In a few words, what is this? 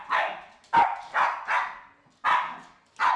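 dog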